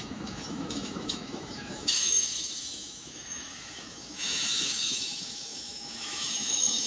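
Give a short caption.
NJ Transit multilevel passenger cars rolling past, their wheels rumbling on the rails.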